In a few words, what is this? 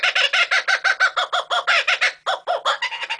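kookaburra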